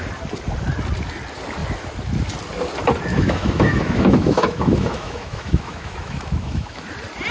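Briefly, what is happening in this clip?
Shallow water splashing and lapping around a wooden dugout canoe, with wind buffeting the microphone. Irregular knocks and thuds come from the canoe and a plastic basket being handled.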